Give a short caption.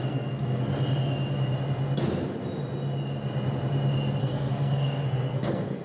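Industrial forging hammer striking red-hot steel in its dies.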